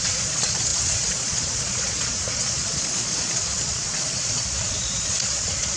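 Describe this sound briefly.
Outdoor forest ambience: a steady high-pitched hiss with a low rumble beneath, and faint crackles and clicks now and then, like dry leaves being stirred.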